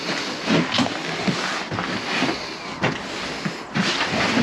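Rustling and shuffling of a person moving about crouched on attic floorboards, with a few light knocks and a louder rustle near the end.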